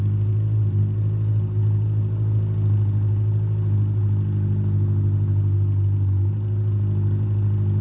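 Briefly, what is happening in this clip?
2007 Kawasaki Z1000's inline-four engine idling loudly through a muffler-deleted exhaust.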